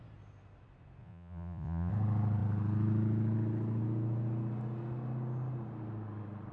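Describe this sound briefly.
Mercedes-Benz W212 E500's V8 through a MEC Design stainless-steel aftermarket exhaust, in its loud "Earthquake" sound version. It is revved in a series of sharp blips while standing still, each falling back to a deep idle, in two groups.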